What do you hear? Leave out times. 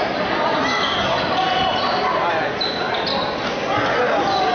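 Live basketball game play in an echoing gym: a basketball bouncing on the hardwood, sneakers squeaking and players and spectators calling out, loud and continuous.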